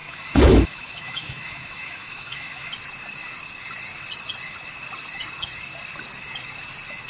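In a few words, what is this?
cow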